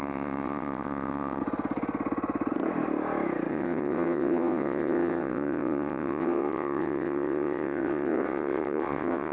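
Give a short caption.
Dirt bike engine running at low, steady revs over a rocky trail, with frequent knocks and clatter.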